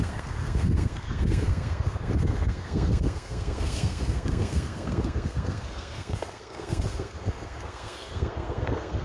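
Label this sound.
wind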